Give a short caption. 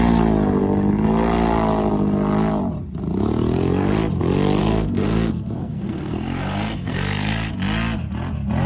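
Can-Am Outlander 1000 ATV's V-twin engine revving hard.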